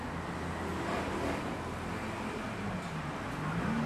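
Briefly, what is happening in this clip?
Road traffic noise with a motor vehicle engine running close by.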